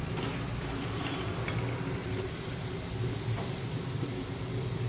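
Thick, nearly dry masala and mutton liver sizzling in an aluminium pressure cooker, with a metal spoon stirring and scraping the pot a few times. A steady low hum runs underneath.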